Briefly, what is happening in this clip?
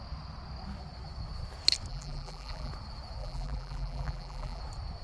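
Steady high-pitched chorus of night insects such as crickets, with a low rumble of wind and handling on the microphone. A single sharp click.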